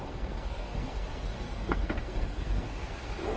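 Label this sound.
steam locomotive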